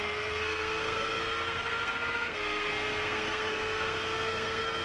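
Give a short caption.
Sport motorcycle engine heard from a bike-mounted camera.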